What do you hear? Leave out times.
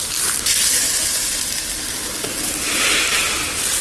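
Sausages sizzling on a stick over glowing embers: a steady hiss with small crackles and pops, and a few louder rustling swells as they are handled.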